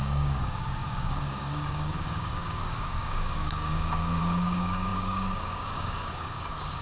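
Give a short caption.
Kawasaki Versys-X 250's parallel-twin engine running while the motorcycle moves through traffic.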